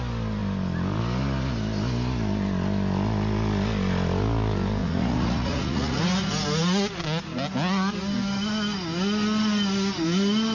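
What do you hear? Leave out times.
Several small youth dirt bike engines revving, the throttle worked on and off so the pitch keeps rising and falling.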